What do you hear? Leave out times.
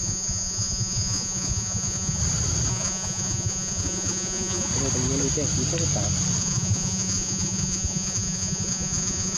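Steady chorus of insects, a constant high-pitched buzz that holds unbroken throughout, over a low steady rumble.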